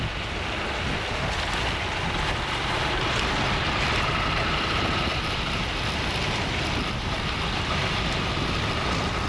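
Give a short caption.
Dirt bike engine running while riding, with heavy wind buffeting on the microphone.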